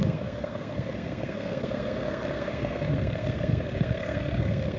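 Diesel engine of a loaded river sand barge running with a steady drone.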